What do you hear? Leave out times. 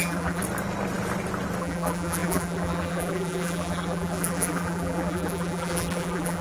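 Chicken simmering in its own released juices in a pot: a steady bubbling hiss over a low steady hum, with a few faint crackles as handfuls of gongura (sorrel) leaves are laid on top.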